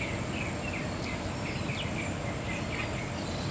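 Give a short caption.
House sparrows chirping, many short chirps in a busy, continuous chatter, over a steady low background noise.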